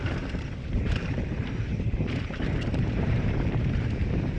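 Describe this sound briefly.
Giant Trance 3 full-suspension mountain bike descending a dirt trail at speed. Wind buffets the camera microphone over a steady rumble of tyres on the ground. Frequent short knocks and rattles come from the bike over the bumps.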